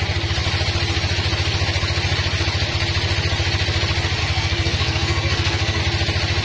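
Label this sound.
band sawmill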